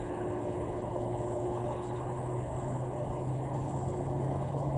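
Boeing 747-400F's four Pratt & Whitney PW4062 turbofans running at taxi power, heard from a distance as a steady low rumble with a hum that slowly rises in pitch.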